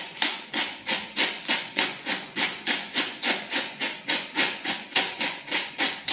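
Hand-twisted salt grinder grinding salt crystals: a steady run of crunching strokes, about three a second, that stops shortly before the end.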